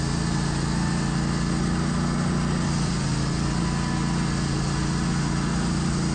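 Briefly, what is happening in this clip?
Woodmizer LT15 Go band sawmill running steadily as its blade cuts along an oak log, the engine's steady hum under load with a faint, wavering whine above it.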